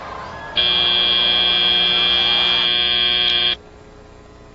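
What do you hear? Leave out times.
The FRC field's end-of-match buzzer sounds as the match clock runs out.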